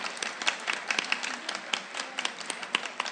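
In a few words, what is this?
applause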